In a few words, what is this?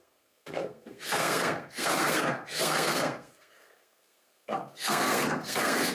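cordless drill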